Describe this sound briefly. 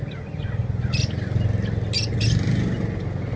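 Caged pet birds such as lovebirds and budgerigars chirping.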